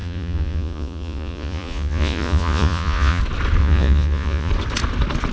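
Wind rumbling on a helmet-mounted camera's microphone as a downhill mountain bike rolls down a gravel road. From about one and a half seconds in, the crunch and rattle of knobby tyres over loose gravel and stones joins it.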